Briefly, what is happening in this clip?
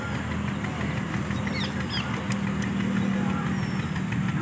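A steady low engine hum runs throughout, with faint high bird chirps now and then.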